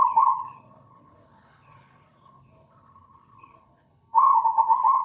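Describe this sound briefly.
Zebra dove (perkutut) cooing.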